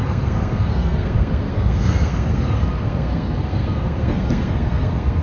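Steady low rumble of outdoor city background noise, with no distinct event standing out.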